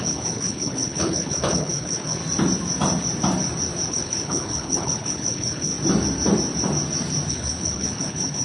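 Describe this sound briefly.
A cricket chirring steadily at a high pitch.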